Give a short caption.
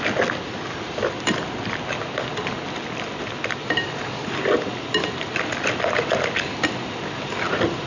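A wire whisk stirring raw chicken breast pieces through a wet egg-white and starch marinade in a glass bowl, giving irregular clinks and taps of metal against glass, some briefly ringing.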